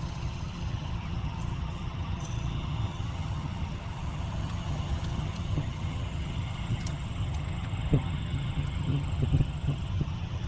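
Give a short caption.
Wind buffeting an outdoor microphone.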